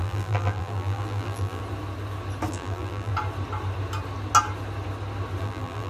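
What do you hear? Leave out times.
Semolina-dough patties frying in hot oil in a kadai, a steady sizzle over a low hum.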